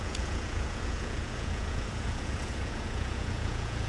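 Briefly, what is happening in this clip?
Cars driving along a street, with a steady low rumble of engines and tyres.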